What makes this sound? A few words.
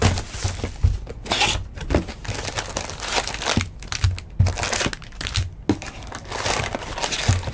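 plastic wrap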